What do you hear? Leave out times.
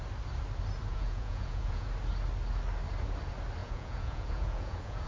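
Industrial steam locomotive approaching with a coal train, heard over a steady low rumble.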